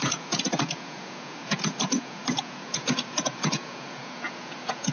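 Computer keyboard typing: several quick runs of key clicks with short pauses between them as a search phrase is typed.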